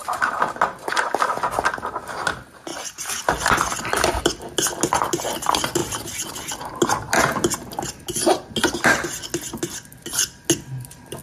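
A utensil stirring dry flour in a bowl, with irregular clinks and scrapes against the bowl.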